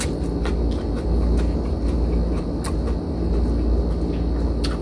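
A man chewing and smacking his lips while eating rice and canned tuna with his hand: scattered short, wet mouth clicks over a steady low background hum.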